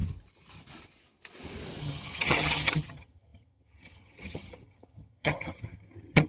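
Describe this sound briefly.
Dry coop bedding of wood shavings, straw and shredded paper rustling and crunching close to the microphone in irregular bursts, with a few sharp clicks.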